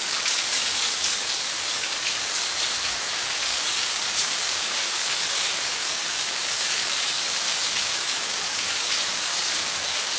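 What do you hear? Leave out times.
Heavy rain falling steadily onto a street covered in running water, a constant hiss.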